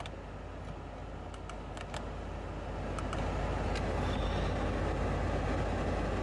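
Car road noise from inside a moving car: a steady low rumble with a rushing hiss that grows louder through the second half as the car picks up speed.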